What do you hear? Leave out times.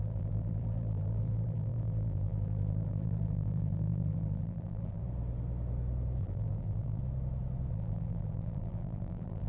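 Scania P410 truck's diesel engine running steadily while driving, with a deep engine hum.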